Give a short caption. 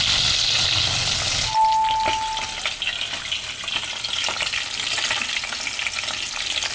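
Espada (cutlassfish) pieces frying in a pan, a steady crackling sizzle with a spatula clicking and scraping against the pan as the pieces are turned.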